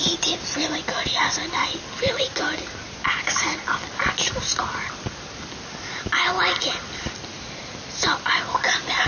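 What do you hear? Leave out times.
A child whispering to the camera in short, indistinct phrases.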